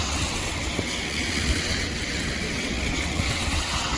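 Car tyres hissing on a wet road as cars drive past, with wind rumbling on the microphone.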